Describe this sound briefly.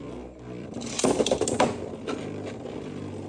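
Two Beyblade spinning tops whirring and scraping across a clear plastic stadium floor, with a low steady hum.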